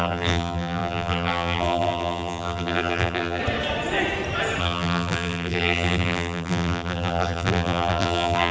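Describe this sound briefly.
Indoor futsal being played on a wooden sports-hall floor: repeated ball kicks and bounces against the boards, with players calling out indistinctly in the reverberant hall.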